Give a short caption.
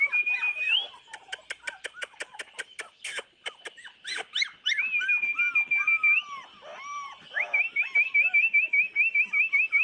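A litter of 24-day-old chocolate Labrador puppies whimpering and squeaking, many short high cries overlapping.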